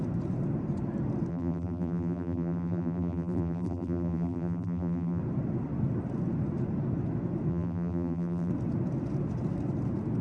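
Steady low drone of cabin noise inside a Boeing 737 MAX 8 at cruising altitude: constant airflow and engine noise with no change in level.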